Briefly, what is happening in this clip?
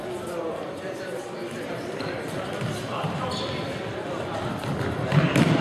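Football kicked and bouncing on a wooden sports-hall floor during a futsal game.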